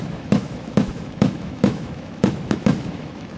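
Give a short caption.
Fireworks display.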